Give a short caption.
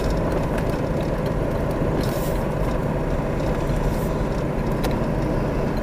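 Car running along a road, heard from inside the cabin: steady engine and tyre noise.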